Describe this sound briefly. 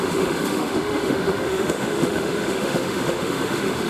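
Passenger coaches rolling past at close range, a steady rumble of wheels on the rails.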